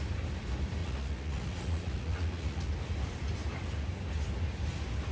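Freight train cars, covered hoppers and boxcars, rolling past across a concrete bridge: a steady low rumble with a few faint clicks from the wheels.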